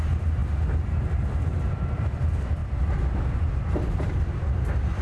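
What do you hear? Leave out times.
Tram running along an interurban line, heard from inside the cab: a loud, steady low rumble of wheels on rail and running gear.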